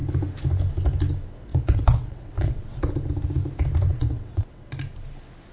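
Typing on a computer keyboard in quick irregular bursts: key clicks with a dull thud beneath them. It thins out to a few last clicks about four seconds in.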